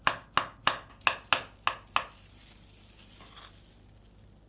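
Kitchen knife slicing peeled bananas on a wooden cutting board: about eight quick chops, roughly three a second, the blade knocking on the board, stopping a little over two seconds in.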